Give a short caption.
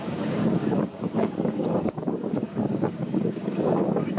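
Low, indistinct voices inside a car over a steady vehicle engine idle, with scattered clicks and knocks from handling.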